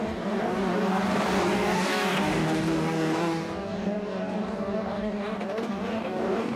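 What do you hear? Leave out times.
Engines of a pack of short-course off-road race buggies and trucks revving as they race around a dirt track, several engines overlapping and rising and falling in pitch.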